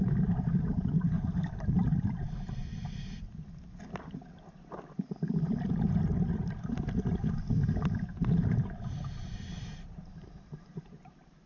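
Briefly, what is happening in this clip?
A diver's scuba regulator breathing underwater: a short hiss of inhaled air through the regulator.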